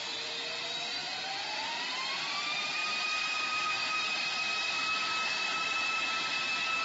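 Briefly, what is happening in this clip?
Rolls-Royce RB211-524GT turbofan on a Boeing 747-400 spooling up during a ground engine run.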